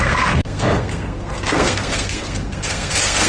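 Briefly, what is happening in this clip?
Kitchen tap running onto peeled potatoes as they are rinsed by hand in a wicker basket.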